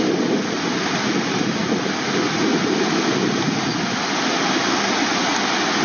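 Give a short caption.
Steady rushing of water.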